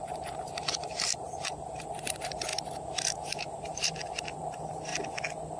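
Small gold-coloured decorative bottles and their caps handled, giving a string of light, irregular clicks and taps of hard pieces touching, the sharpest a little under one and a half seconds in, over a steady faint hiss.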